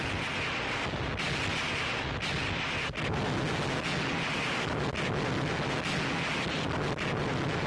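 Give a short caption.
Harsh noise: a loud, dense, distorted wall of noise with a heavy low rumble.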